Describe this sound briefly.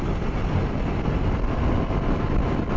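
Motorcycle running at road speed with heavy wind rushing over the helmet-mounted microphone, a steady loud rush with the engine under it.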